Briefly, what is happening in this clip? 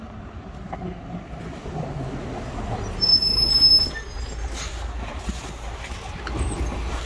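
A city bus pulls in to the stop.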